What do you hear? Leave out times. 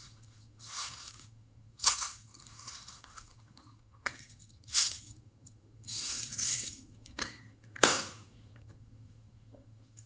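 Hands squishing and kneading glossy glitter slime, making irregular sticky clicks, pops and crackles, with louder bursts now and then and a few quieter pauses.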